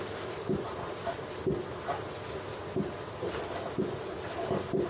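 Glue stick rubbed along the edge of a small kraft-paper strip on a wooden tabletop: faint scratchy strokes and a scatter of small soft taps.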